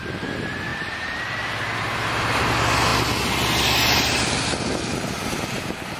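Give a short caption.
McDonnell Douglas MD-11 freighter's three jet engines at takeoff power.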